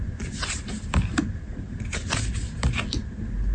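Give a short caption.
Oracle cards being handled one after another.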